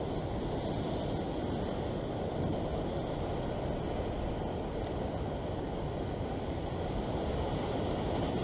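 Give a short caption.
Ocean surf surging and washing over sea rocks, with wind rumbling on the microphone.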